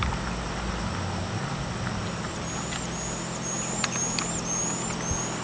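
Roadside ambience: a bird calls a run of six short, high whistled notes, about two a second, in the middle, over a low steady hum.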